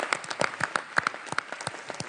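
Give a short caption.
Large audience applauding.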